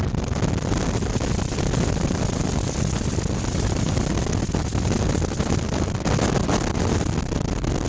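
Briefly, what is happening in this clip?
Motorcycle riding steadily at road speed: wind noise on a helmet-side microphone over the drone of a Suzuki V-Strom 650's 645 cc V-twin engine, the level holding even throughout.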